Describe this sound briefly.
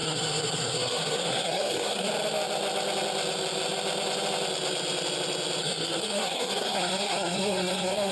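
Electric motors and propellers of an FPV quadcopter heard from its onboard camera: a steady whine whose pitch rises and falls again and again as the throttle changes.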